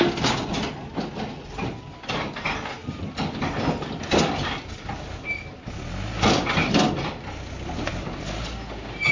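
Timber logs sliding and tumbling off a hydraulically tipped tractor trolley, landing with a string of irregular heavy thuds and knocks on the log pile, over the low running of the tractor engine. The loudest thuds come about half a second in, around four and a half seconds in and about six and a half seconds in.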